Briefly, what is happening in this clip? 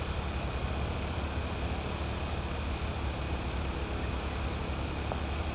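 A steady low rumble of background noise.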